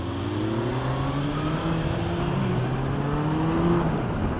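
Motorcycle engine accelerating under way, its pitch rising steadily for about four seconds and then dropping just before the end.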